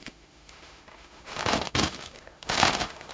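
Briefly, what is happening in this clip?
Plastic wrapping crinkling in short, irregular rustles as a clear plastic bag of cookies and candy wrappers are handled.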